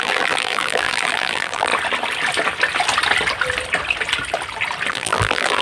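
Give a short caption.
Water running from a hose into a bucket packed with catfish, the fish thrashing and splashing at the surface in many small irregular splashes.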